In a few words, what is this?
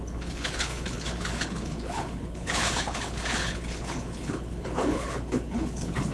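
plastic bag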